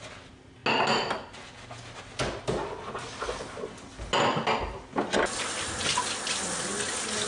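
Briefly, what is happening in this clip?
Ceramic dishes clinking and knocking in a kitchen sink.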